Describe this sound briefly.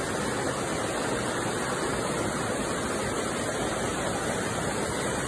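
Rapids rushing over flat sandstone ledges toward a waterfall: a steady noise of moving water that grows gradually louder.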